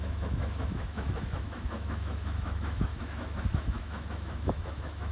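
Steam train pulling away into the distance: faint, fairly regular chuffs and rattle of the carriages over a steady low rumble.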